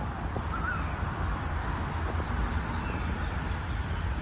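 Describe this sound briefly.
Evening outdoor ambience.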